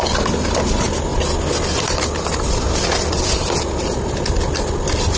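Hands handling a small cardboard retail box and its tray, making soft taps, rustles and a few sharper clicks as the earbud case is packed away and the box is closed, over a steady low hum.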